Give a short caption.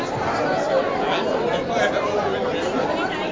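Several people talking at once: lively crowd chatter that never pauses, with voices overlapping.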